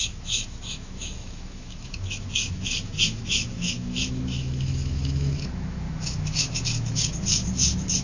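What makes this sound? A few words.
straight razor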